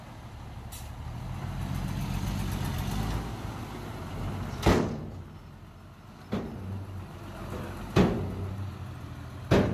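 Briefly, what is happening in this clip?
Diesel dump truck engine running under load.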